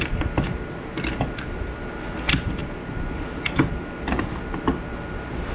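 Irregular light clicks and knocks, about a dozen, from hand work with tools and parts. They sit over a steady low rumble and a faint steady high tone.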